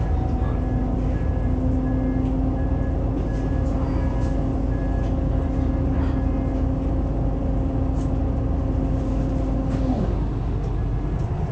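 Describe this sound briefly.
Scania L94UB bus engine idling.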